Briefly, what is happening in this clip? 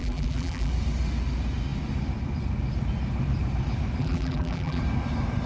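Genesee & Wyoming XRN class diesel-electric freight locomotives approaching and passing.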